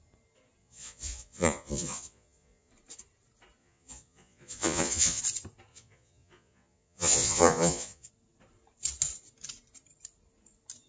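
Small dog barking at a squirrel in three loud, rough bursts about 2, 5½ and 7.5 seconds in, followed by a scatter of light clicks.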